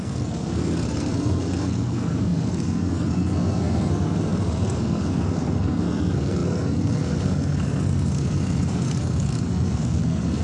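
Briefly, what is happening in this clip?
Motorcycles and cars passing close by on a road in a steady stream, their engines running in one continuous rumble.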